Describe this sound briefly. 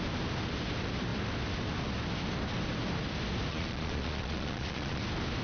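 Wind rushing over a camera mounted outside a moving car at highway speed, mixed with tyre and road noise.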